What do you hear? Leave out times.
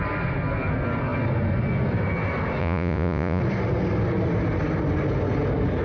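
Jet airliner engines at take-off power as the plane climbs out overhead, their whine slowly falling in pitch.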